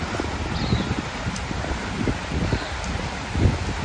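Footsteps on a wet paved path, a series of soft low thumps, over steady wind noise on the microphone.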